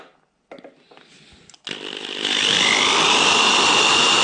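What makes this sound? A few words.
electric drill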